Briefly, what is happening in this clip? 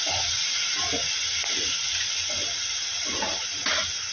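Ground onion, coconut and tomato masala paste sizzling in oil in a kadhai, a steady hiss.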